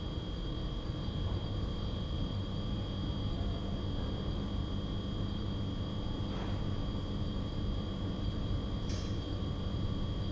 Inside the Kaunas Botanical Garden's greenhouse. Some air/water pump working.
Kauno apskritis, Lietuva